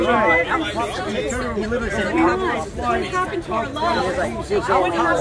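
Speech only: people talking over one another.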